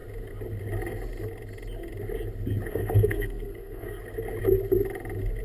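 Water slapping and sloshing against the hull of a small boat drifting on choppy water, over a steady low rumble, with a few louder slaps about two and a half and four and a half seconds in.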